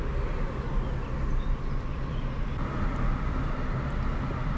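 Car engine and tyre noise heard from inside the moving car: a steady low drone with road rumble.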